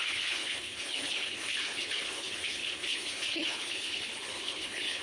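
Water splashing and sloshing in a plastic bucket as a baby sits in it and is bathed.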